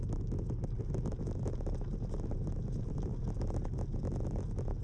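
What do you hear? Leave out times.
Steady wind rush buffeting the microphone while riding a bicycle along a trail, a loud low rumble with no break.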